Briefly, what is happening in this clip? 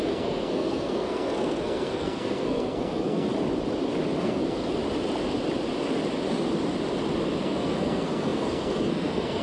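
Surf breaking and washing up the beach, mixed with wind buffeting the microphone: a steady, loud rushing noise.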